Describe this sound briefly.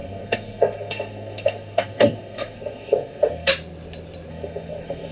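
Irregular small clicks and taps of hands working nylon fishing line and a lure close to the microphone.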